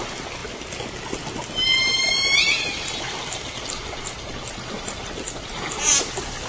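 Southern resident killer whales heard underwater through a hydrophone. About one and a half seconds in comes one pulsed call, a stacked tone that sweeps up at its end, followed by scattered echolocation clicks. About five and a half seconds in there is a brief, loud burst of rapid clicks, all over a steady water hiss.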